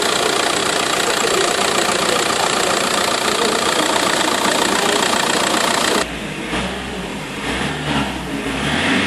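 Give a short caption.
Audi A4's 1.9 TDI four-cylinder turbodiesel engine running steadily, heard up close under the open bonnet.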